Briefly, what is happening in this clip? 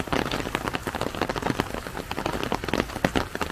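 Steady rain: a dense, even patter of many drops hitting close by.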